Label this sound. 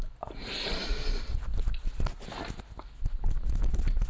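breathing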